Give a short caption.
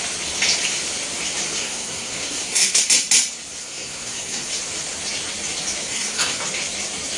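Food sizzling in an open steel pot on a gas stove, with scattered clatter of metal utensils and pots.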